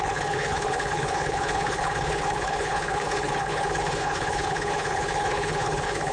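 Steady mechanical hum of a running machine, with a rapid low throb, a few steady tones and a hiss, easing off slightly near the end.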